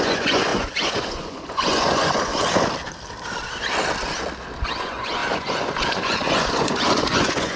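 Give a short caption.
Electric Arrma Talion RC truck with a TP brushless motor driving on loose dirt and wood chips: motor whine and tyre noise on the loose surface, rising and falling in surges as the throttle is worked.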